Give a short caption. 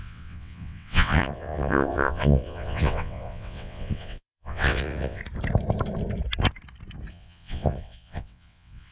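Sea water sloshing and gurgling around a camera at the surface and underwater, with irregular knocks and splashes from a diver's movements.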